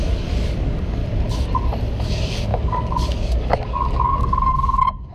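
Steady low rumble of wind and road vibration on a bicycle-mounted camera while riding over pavement. Short high squeals come through, with a longer one held for over a second from about four seconds in.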